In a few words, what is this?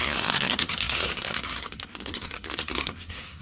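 duct tape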